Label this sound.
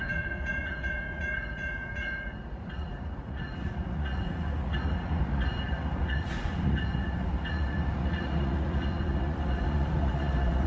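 crossing bell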